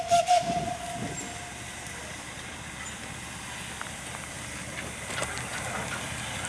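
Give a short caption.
Narrow-gauge forest railway train running, with a steady low engine hum from a small diesel locomotive passing.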